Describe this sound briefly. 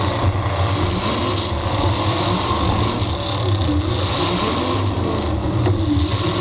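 V8 dirt-track race car engine running hard, its pitch rising and falling over and over as it revs up and backs off.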